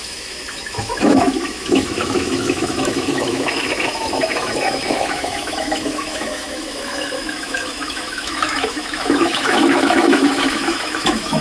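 A toilet flushing: water swirls and rushes down the bowl, growing louder near the end as the bowl empties. It drains freely, the clog having been cleared with a plunger.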